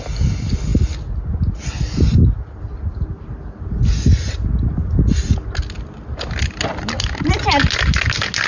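Aerosol spray-paint can sprayed in four hissing bursts, the first long and the rest short, then shaken hard from about six seconds in, its mixing ball rattling rapidly inside.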